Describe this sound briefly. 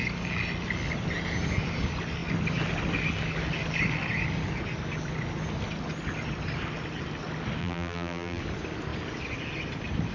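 Low steady drone of a passing container ship's engine, heard over open outdoor ambience with intermittent bird calls.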